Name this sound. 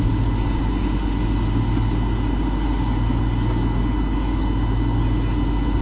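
electrical hum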